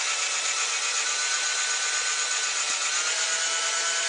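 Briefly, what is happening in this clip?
Electric drill spinning up and running steadily, turning a 5/16-inch mandrel that winds wire into a tight coil.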